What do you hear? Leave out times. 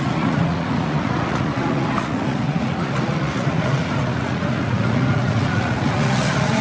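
Engines of a pack of banger racing cars running hard around an oval, a loud, steady mix of engine notes.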